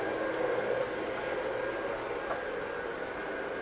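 Steady indoor background hum with a faint steady tone, and a light tick about two and a half seconds in.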